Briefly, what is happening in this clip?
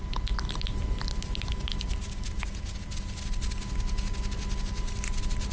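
Close-microphone ASMR trigger sounds.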